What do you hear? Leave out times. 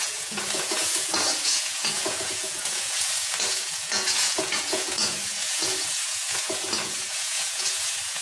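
Onion, garlic and ginger paste sizzling in hot oil in a wok, with a spatula scraping and tapping against the pan as it is stirred.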